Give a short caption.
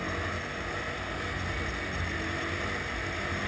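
Quad ATV engine running under way, heard on board the quad.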